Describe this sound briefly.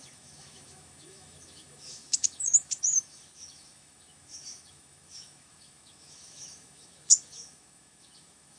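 Blood-breasted flowerpecker (cabe gunung) giving sharp, high-pitched chips and short twittering runs.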